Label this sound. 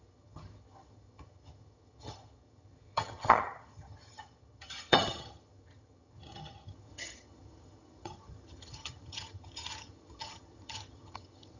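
vegetable peeler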